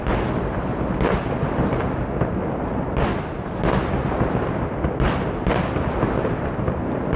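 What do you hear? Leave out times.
Water-surface star-mine fireworks bursting in half-domes on the lake.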